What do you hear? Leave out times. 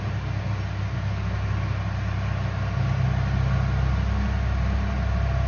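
A steady low hum.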